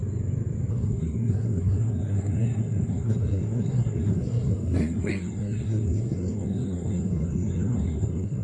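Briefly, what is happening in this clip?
Steady low rumble of wind buffeting the microphone in open marshland.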